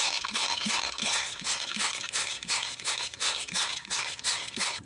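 Hand trigger spray bottle spritzing water onto a golf club head in quick repeated squirts, about three a second, each a short hiss with a light trigger click, stopping suddenly near the end.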